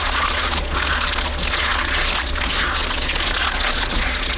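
A gloved hand squishing and tossing a wet batter of shredded napa cabbage, mashed tofu, starch, acorn flour and raw eggs in a bowl: soft wet squelching in uneven surges.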